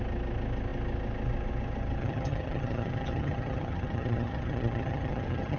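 Case IH Farmall 75C tractor engine running steadily at low revs as the tractor reverses slowly. Two short, high clicks sound about two and a half and three and a half seconds in.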